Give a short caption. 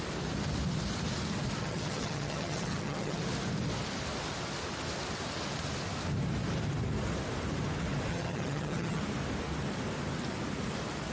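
Heavy rain falling on concrete pavement: a steady patter of raindrops on the wet surface.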